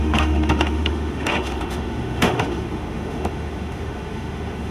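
Plastic utility cart being handled: its wheels rumble over pavement during the first second, then a few sharp plastic knocks and clatters as its tray is lifted. The loudest knock comes about two and a half seconds in.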